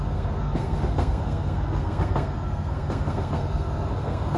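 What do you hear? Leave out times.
Class 150 Sprinter diesel multiple unit running at speed, heard from inside the passenger saloon: the steady drone of its underfloor Cummins six-cylinder diesel engine under the rumble of wheels on rail, with occasional knocks as the wheels pass rail joints.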